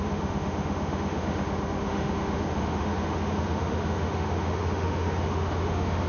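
Magic Chef MCSCWD20B3 ventless combo washer-dryer at maximum spin with a load of wet towels: a steady low hum with a fast, even pulse from the spinning drum, running with only slight vibration.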